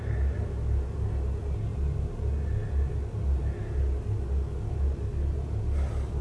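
Steady low rumble with a faint steady hum above it: the room's background noise, with no distinct event.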